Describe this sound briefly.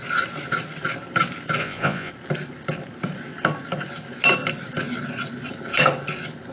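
A metal spoon stirring and scraping round a bowl of melted cocoa butter and shea butter, in runs of quick strokes with small clinks against the bowl.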